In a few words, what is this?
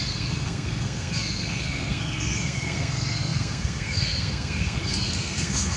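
bird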